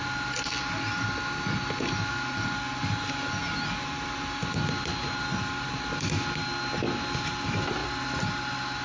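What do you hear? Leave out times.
Scattered small clicks and knocks of a plastic pen casing and its parts being handled on a tabletop, a few of them sharper taps, over a steady faint hum.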